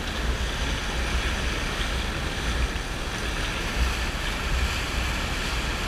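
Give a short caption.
Sailboat under way: water washing along the hull and wind buffeting the microphone, a steady low rumble under a hiss of water, with now and then a faint tick.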